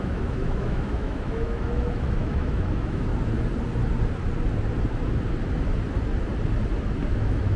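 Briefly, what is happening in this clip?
Road traffic on a busy city street.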